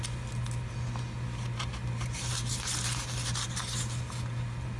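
Sticker being peeled off a paper sticker sheet with a small tool: faint crinkles of the flexed sheet and a few light ticks, over a steady low hum.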